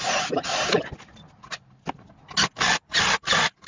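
Japanese pull saw rasping through a 2x4: two or three long strokes, a pause, then five quick strokes near the end.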